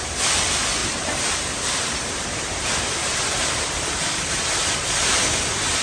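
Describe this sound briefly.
Hurricane-force wind blowing hard in gusts, with wind-driven rain and wind buffeting the microphone.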